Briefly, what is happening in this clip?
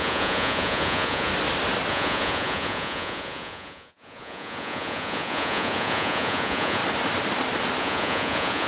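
Steady rush of a waterfall and of whitewater rapids in high water.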